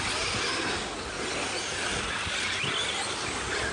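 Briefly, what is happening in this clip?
Radio-controlled off-road race cars running on a dirt track. Their motors give short high whines that rise and fall as they speed up and slow down, over the hiss of tyres on dirt, with a few sharp knocks.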